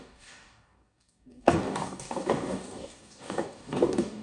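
Cardboard toy-grocery packaging and play-food boxes being handled on a table: after a short dead gap, a sharp knock, then irregular rustling and clatter.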